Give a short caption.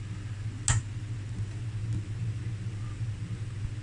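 A few faint, sharp clicks from a hand tool touching parts inside the opened instrument.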